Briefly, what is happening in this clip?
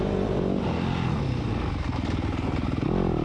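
2021 Yamaha YZ250F's 250 cc four-stroke single-cylinder engine revving hard while the dirt bike is ridden along a trail, its pitch climbing and falling again and again with throttle and gear changes.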